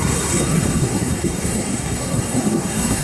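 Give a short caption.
A car engine idling steadily, heard from inside the car with the driver's window open.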